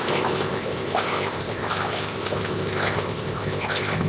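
Steady low rumbling outdoor noise over shallow floodwater, with a few faint small splashes as the water moves around a person's legs.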